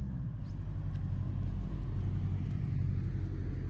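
A car driving past on the road alongside, its engine hum and tyre noise swelling to a peak about three seconds in and then easing off.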